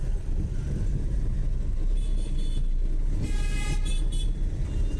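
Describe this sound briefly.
Traffic heard from inside a moving car: a heavy low road-and-wind rumble.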